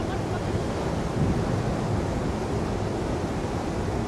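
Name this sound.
whitewater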